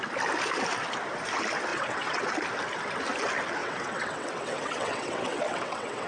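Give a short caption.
River water flowing steadily, with irregular splashes from a person wading and reaching into the water.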